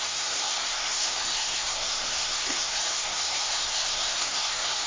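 Spinach and mixed vegetables sizzling steadily in a nonstick kadai over a gas flame, the dish fully cooked, with a few faint ticks.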